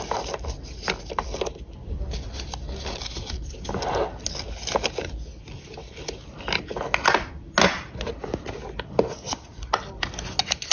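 Sticker paper rustling and peeling as stickers are pulled off their backing and pressed down by hand, with scattered light taps and clicks. Two sharper clicks come about half a second apart a little past halfway, the loudest sounds here.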